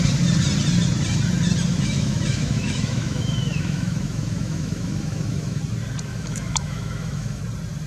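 Low, steady drone of a motor vehicle's engine, slowly growing fainter, with a brief high chirp about three seconds in and a few sharp clicks near the end.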